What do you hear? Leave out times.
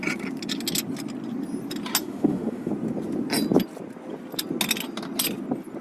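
Iron weight plates clanking and clinking as they are loaded onto a squat rack, with many sharp, irregular metal hits; the weight is added to anchor the rack so it won't slide during the exercise.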